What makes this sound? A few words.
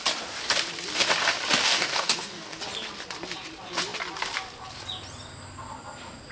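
birds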